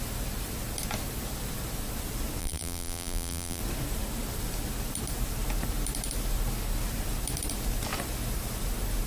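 A computer mouse clicking about a dozen times, scattered and some in quick pairs and short runs, over a faint steady low hum.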